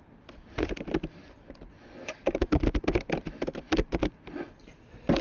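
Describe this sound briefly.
Computer keyboard typing: bursts of rapid keystrokes with short pauses between.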